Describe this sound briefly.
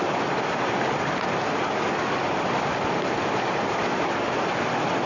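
Steady outdoor ambience at a lakeside: an even rushing noise with a few faint clicks.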